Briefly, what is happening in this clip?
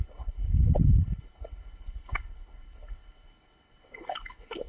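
A wet nylon cast net being gathered and handled at the water's edge: faint rustles, drips and small splashes.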